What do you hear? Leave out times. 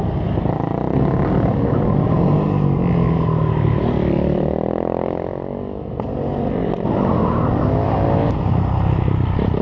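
Supermoto motorcycles taking a tight hairpin one after another, each engine dropping in pitch as the rider brakes in and rising again as it accelerates out.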